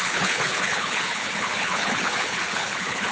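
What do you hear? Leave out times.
Water running steadily from a hose into a concrete tank, a continuous even rush.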